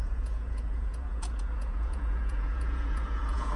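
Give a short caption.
Car running, heard from inside the cabin: a steady low engine and road rumble as it starts to move, with a few faint, scattered light clicks.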